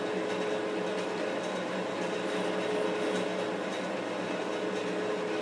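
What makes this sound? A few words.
lathe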